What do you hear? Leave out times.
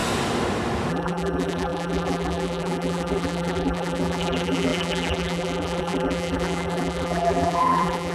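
DART light rail train at the platform giving a steady rumble and hum.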